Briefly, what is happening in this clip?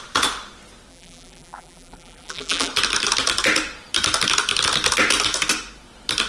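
Typing on a Ducky Shine 3 TKL mechanical keyboard with tactile Cherry MX Brown switches.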